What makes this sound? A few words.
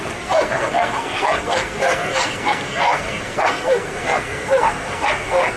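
dog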